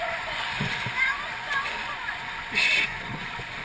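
Whitewater rapids rushing steadily around the kayaks, with one sharp splash of water about three seconds in.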